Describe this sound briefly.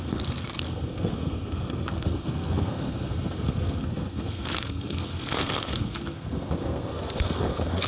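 Wind buffeting the microphone and water rushing past the hulls of a Hobie 20 catamaran sailing at about 16 knots.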